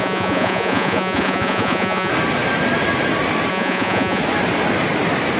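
Waterfall's steady rush of falling water, an even wash of noise that does not change.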